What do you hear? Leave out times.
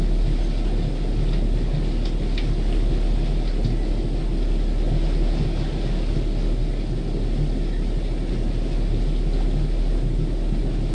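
Motor cruiser's inboard engine running steadily underway, a low rumble heard from inside the wheelhouse.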